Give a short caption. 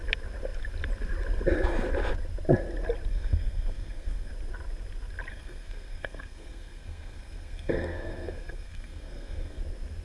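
Muffled underwater sound heard through a waterproof action-camera housing while snorkeling: a steady low rumble of moving water, with scattered small clicks and knocks and a few swelling surges.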